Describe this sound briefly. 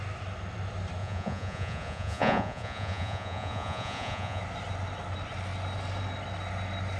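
Diesel dump truck engine running steadily while the raised bed tips out a load of rock and soil.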